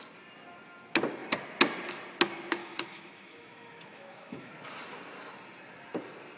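Hardwood door jamb pieces knocked together as the dowelled side jamb is pushed into the rabbet of the head jamb: a quick run of about eight sharp wooden knocks, then two single knocks later on.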